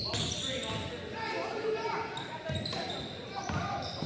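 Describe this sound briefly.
A basketball being dribbled on a hardwood gym floor, with sneakers squeaking and voices from players and spectators echoing in the gym.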